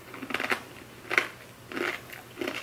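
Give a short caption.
A person chewing a crunchy pomegranate crisp cracker topped with dill salmon dip and smoked salmon.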